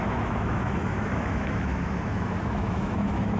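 Airbus A330-300 jet engines heard from a distance as a steady rumble and hiss with a low hum, growing louder near the end as the engines spool up for the takeoff roll.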